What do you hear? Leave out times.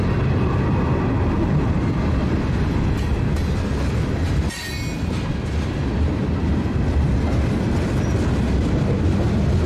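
Freight cars of a mixed freight train rolling past at close range: a steady loud rumble of steel wheels on rail with the rattle of noisy gondolas. A few sharp clanks ring out.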